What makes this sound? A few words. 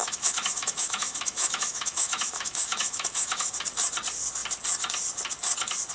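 model steam engine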